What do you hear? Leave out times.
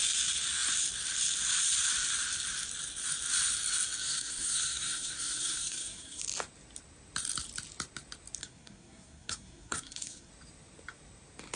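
Hundreds of small square plastic diamond-painting drills pouring from a plastic container into a plastic tray.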